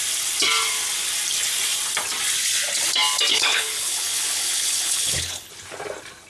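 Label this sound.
sink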